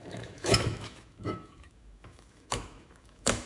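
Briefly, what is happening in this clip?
Hands squishing, stretching and pressing a large mass of glittery slime mixed with small beads, giving a string of irregular sharp pops and crackles.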